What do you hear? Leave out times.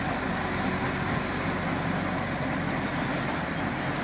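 Mobile concrete mixer running steadily, its three-phase motor and drum giving a continuous mechanical drone with a low hum.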